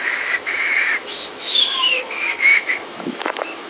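A few short, high whistle-like notes and one falling note, then a couple of sharp knocks near the end.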